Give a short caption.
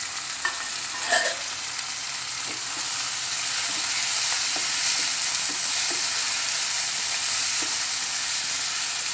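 Chopped tomatoes frying in hot oil with onions in a nonstick pan.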